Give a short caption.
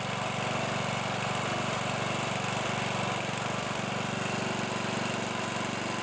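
Craftsman LT1000 riding lawn tractor's engine running steadily.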